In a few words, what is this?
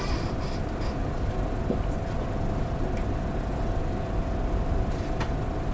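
room hum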